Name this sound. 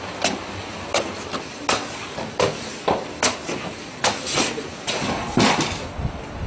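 footsteps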